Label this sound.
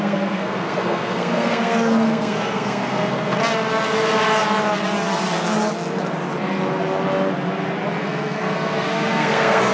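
race car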